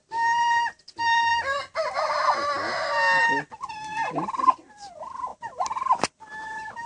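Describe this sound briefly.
Turkeys calling.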